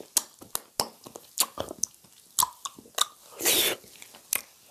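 Close-miked eating mouth sounds: irregular wet smacks and clicks of chewing and fingers being licked, with a short breathy rush about three and a half seconds in.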